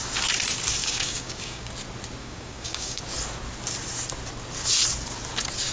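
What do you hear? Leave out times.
A square sheet of colour paper being folded and creased by hand: irregular bursts of rustling as the sheet is shifted, with short crisp crackles as the folds are pressed flat.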